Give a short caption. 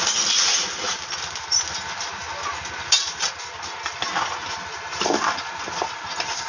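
Rice puffing into muri in a karai of hot sand over a clay oven.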